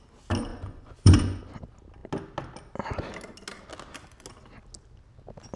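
Metal clinks, knocks and scraping of wrenches and pliers on a furnace gas valve and its gas pipe as the pipe is turned tight in the valve's threads. They come as several separate short bursts, the loudest a little over a second in.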